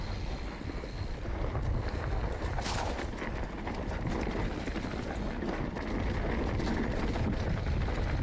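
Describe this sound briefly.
Wind rushing over the camera microphone and the rolling noise of a mountain bike going down a rough trail, with a few sharp knocks from the bike over bumps.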